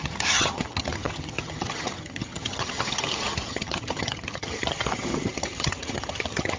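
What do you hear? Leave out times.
Light drizzle ticking on tent fabric: scattered irregular taps over a soft hiss.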